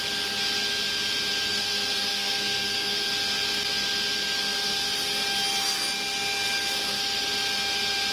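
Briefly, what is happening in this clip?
Table saw running with a steady motor hum while small walnut pieces are cut on a crosscut sled.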